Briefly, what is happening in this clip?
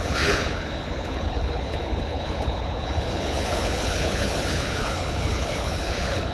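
Conveyor-belt rice-cracker fryer running: steady machine noise mixed with the sizzle of cakes frying in hot oil, with a thin steady high whine.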